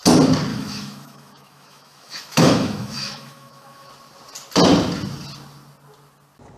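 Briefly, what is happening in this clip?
Thrown vz. 58 military bayonets striking wooden targets: six sharp thuds.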